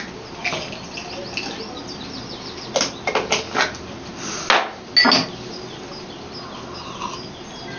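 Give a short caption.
Small hard objects being handled and set down: scattered clinks, taps and knocks, a few of them sharp, over a low steady background.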